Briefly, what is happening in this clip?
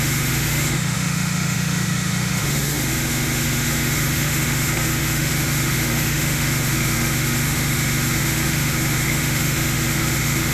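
Pressure washer running steadily, its motor and pump humming under the hiss of the high-pressure jet spraying onto a concrete path.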